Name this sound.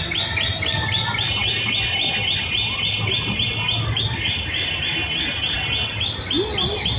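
bird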